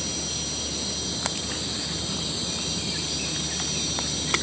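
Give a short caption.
Steady, high-pitched drone of insects in swamp grassland.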